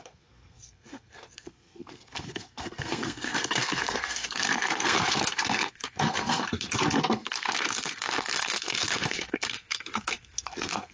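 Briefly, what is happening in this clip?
Plastic toy packaging being torn open and crinkled by hand. A few sharp crackles come first.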